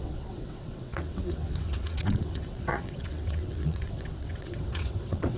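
A vinyl eraser rubbing over drafting paper to lift leftover ink, heard as faint, irregular small scratches and ticks starting about half a second in.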